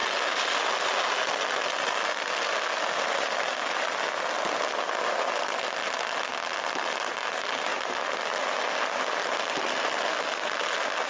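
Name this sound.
firecrackers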